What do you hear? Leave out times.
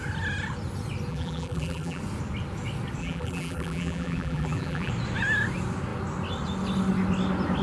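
Domestic cat giving a few short, separate meows over a steady low rumble.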